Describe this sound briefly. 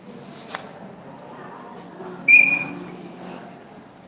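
Chalk on a blackboard: a scraping stroke.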